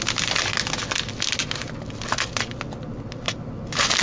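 Small clear plastic bags of diamond-painting drills crinkling as they are handled and squeezed, with irregular sharp crackles.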